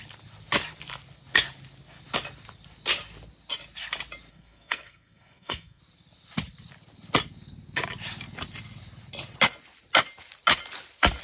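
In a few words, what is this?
chopping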